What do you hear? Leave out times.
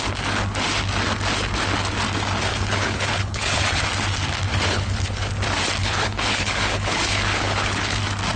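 Wet squelching and crackling of soap foam as hands squeeze a soapy IKEA mesh loofah in a tub of foamy water.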